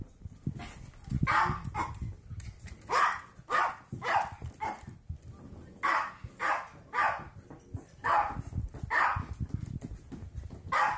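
A small dog barking in play: about a dozen short barks at irregular intervals, with low thumping underneath.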